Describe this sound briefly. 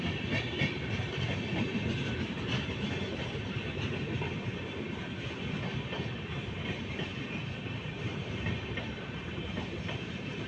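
Rajdhani Express LHB passenger coaches running along the track: steady wheel-on-rail noise.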